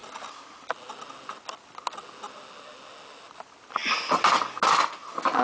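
Handling noise from a handheld camera and tripod being moved: faint clicks at first, then louder knocking and rustling from about four seconds in. Near the end comes a boy's hesitant 'uh'.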